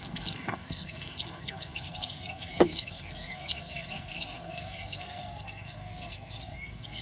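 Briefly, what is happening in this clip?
Wild birds calling.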